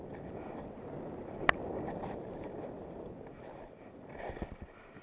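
Skis hissing through soft powder snow, with wind on the microphone. A single sharp click comes about one and a half seconds in, and a few low thumps near the end as the run slows.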